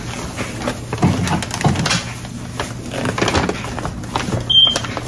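Plastic fragrance-mist bottles being handled and set down, with scattered knocks and rustles, and a brief high squeak near the end.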